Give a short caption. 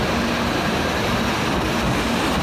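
N700A Shinkansen bullet train arriving at the platform, the cars rolling past close by with a steady rumble.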